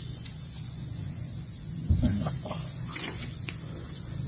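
Steady high-pitched insect chorus, with a few faint wet squelches and a dull thump about two seconds in from a hand digging in the mud of a mud crab burrow.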